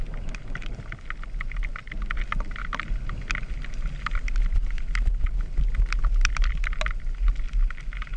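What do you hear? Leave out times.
Mountain bike rolling fast down a wet dirt trail: tyre and trail noise with the bike rattling and knocking over bumps, and a low wind rumble on the camera's microphone.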